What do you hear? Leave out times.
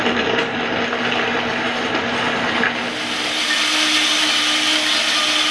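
Vitamix high-speed blender running, pureeing frozen pineapple chunks with young coconut flesh. The motor starts at once.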